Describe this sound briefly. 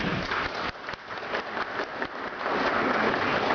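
Audience applauding.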